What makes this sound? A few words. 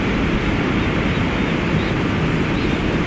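ambient noise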